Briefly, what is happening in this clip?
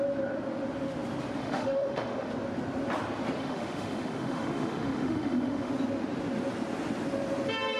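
Tatra T4R tram approaching and passing close, its running noise growing steadily louder, with a few clicks from the wheels over rail joints and a steady wheel squeal as it takes the curve.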